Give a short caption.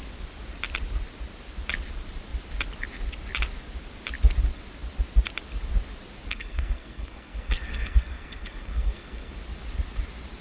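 Irregular crunching footsteps and clicking gear of a player moving through snow, over a low rumble of movement and wind on the microphone.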